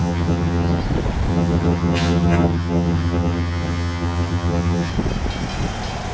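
Street traffic with wind rumbling on the microphone, a car passing close by at the start, and a couple of short clicks about two seconds in.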